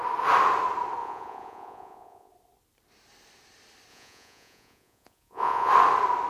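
A man doing double exhale breathwork: a forceful double breath out through the mouth that starts suddenly and fades over about two and a half seconds, a quiet inhale through the nose, then the next double exhale near the end.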